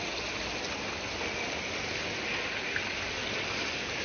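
Steady outdoor ambience in a pedestrian square: an even, rushing hiss with no distinct events.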